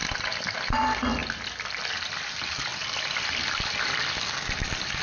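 Halved potatoes sizzling in hot oil in a pan. A spatula knocks against the pan about a second in with a short ring, and a few lighter knocks follow as the potatoes are turned.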